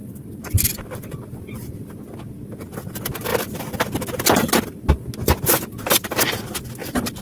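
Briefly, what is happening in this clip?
Stiff plastic blister packaging being cut with scissors and pulled apart by hand: an irregular run of sharp clicks and crackles.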